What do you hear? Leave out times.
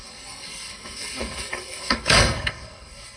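A few light knocks and clunks of handling.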